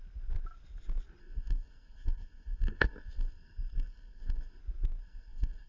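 Walking footsteps on leaf litter and asphalt, about two steps a second, each a sharp click with a low thump on a body-worn camera's microphone. The sharpest click comes about halfway through.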